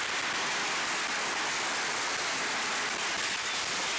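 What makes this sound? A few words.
fireworks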